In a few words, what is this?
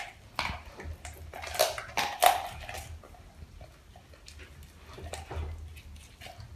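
dog chewing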